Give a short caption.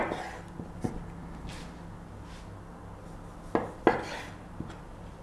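Chef's knife cutting through soft bread dough and knocking on a bamboo cutting board: a few sharp knocks.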